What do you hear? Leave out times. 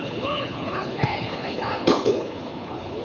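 Pitch-side sound of a women's football match: players' voices calling out over a low crowd murmur, with a few sharp thuds of the ball being kicked.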